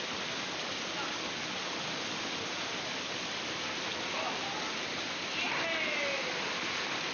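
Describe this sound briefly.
Steady rushing of a waterfall.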